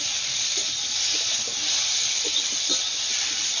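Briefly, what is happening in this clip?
Onion paste, black cumin and potato and green-banana pieces sizzling in mustard oil in a metal kadai, stirred with a metal spatula that scrapes and clicks against the pan.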